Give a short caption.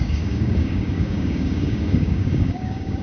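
Cats yowling at each other in an angry standoff.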